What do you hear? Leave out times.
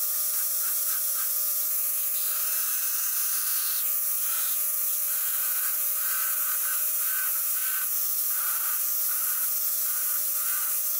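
Belt grinder running steadily with a motor hum and whine as steel is ground on the belt.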